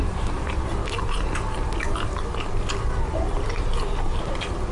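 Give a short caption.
Close-miked mouth sounds of a person chewing mouthfuls of rice and soy-sauce mackerel tuna (ikan tongkol kecap) eaten by hand, with many small clicks and occasional crunches throughout.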